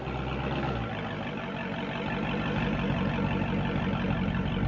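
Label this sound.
car engine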